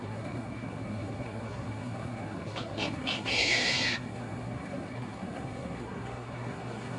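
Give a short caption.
Yamaha 250 outboard on a Century center-console boat running steadily at low speed, a low hum over a wash of water and wind.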